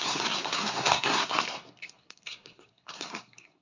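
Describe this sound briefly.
Close-miked chewing of a mouthful of bread, with wet smacking and crackle in two long stretches.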